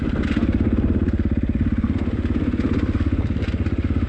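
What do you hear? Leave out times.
Dirt bike engine running under way on a rough trail.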